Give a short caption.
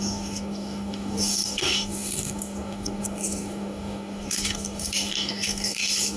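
Handling noise of a circuit board and oscilloscope probe clips in gloved hands.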